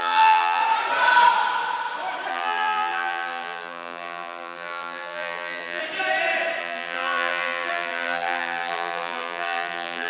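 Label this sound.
buzzer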